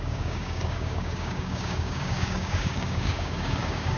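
A boat's engine running steadily, with wind buffeting the microphone and water noise.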